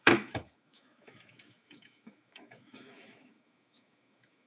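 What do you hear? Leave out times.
Diecast model stock car being handled and moved on a wooden tabletop.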